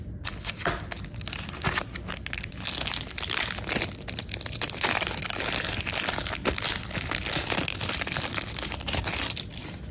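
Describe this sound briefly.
A trading card pack's wrapper being torn open and crinkled.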